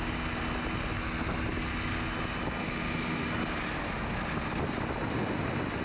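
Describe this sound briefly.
Yamaha Phazer snowmobile two-stroke twin engine running hard in a go-kart under way. The pitch holds mostly steady.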